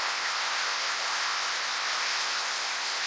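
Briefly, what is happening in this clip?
Steady hiss of air rushing past a bicycle-mounted camera's microphone, mixed with tyre noise on asphalt.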